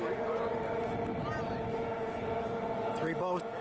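Racing outboard motors on a pack of stock outboard runabouts running flat out, a steady high whine that holds its pitch. A man's voice comes in near the end.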